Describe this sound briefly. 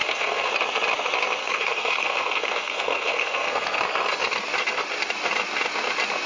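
Garden shredder running under load, grinding through a short, thick piece of plum tree branch with a steady, dense noise and fine crackle throughout.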